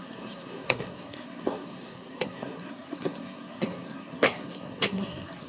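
Raw chicken livers frying in hot oil in a pan, a steady sizzle broken by frequent sharp pops, about one or two a second, as they are stirred with a wooden spoon.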